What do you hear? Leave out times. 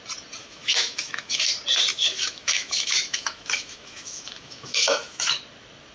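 A deck of tarot cards being handled.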